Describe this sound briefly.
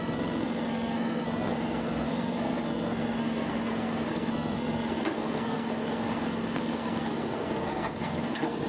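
John Deere 650 compact tractor's three-cylinder diesel engine running steadily under load while its bush hog rotary cutter chops and crunches through dense overgrown brush.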